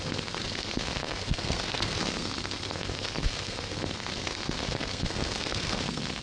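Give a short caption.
Crackling static.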